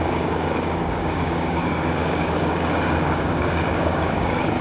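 Helicopter running steadily overhead, a low, even drone of rotor and engine.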